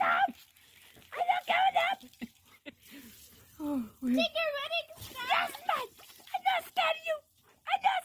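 A person's high-pitched wordless vocalizing in short bursts, with a garden hose spraying water faintly underneath.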